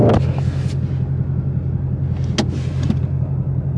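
Ford Mustang GT350R's 5.2-litre flat-plane-crank V8 running steadily, heard as a low hum from inside the cabin. A louder sound cuts off abruptly right at the start, and there is a single sharp click about two and a half seconds in.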